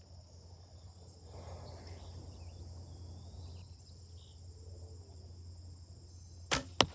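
Crickets chirring steadily. About six and a half seconds in, a Browning Explorer 1 recurve bow is shot: a short thump as the string is released, then about a third of a second later a sharp smack as the wooden arrow strikes the target.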